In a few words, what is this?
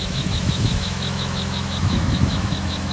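insect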